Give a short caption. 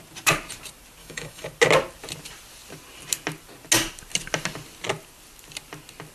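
Hard plastic parts of a 3D-printed PET-G reel rack being handled and pushed together: irregular clicks, knocks and short scraping rubs, with a few sharper knocks in clusters.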